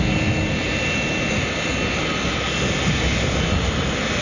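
Concorde's Rolls-Royce Olympus turbojet engines in flight: a steady jet roar with a faint high whine on top.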